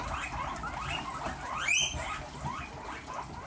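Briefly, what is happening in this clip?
A herd of guinea pigs eating fresh cucumber and tomato together, with dense rapid chewing and crunching.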